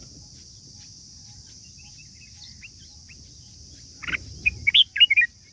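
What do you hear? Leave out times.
Red-whiskered bulbuls chirping at the nest during a feeding: scattered short chirps.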